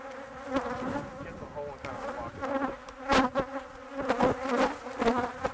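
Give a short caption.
Honeybees buzzing close around a hive box: a steady hum with a low drone and higher overtones. It is broken by a string of sharp clicks and knocks from a metal tool worked at the hive entrance.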